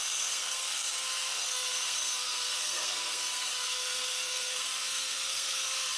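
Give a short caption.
Steady hiss with a faint, slightly wavering hum tone beneath it.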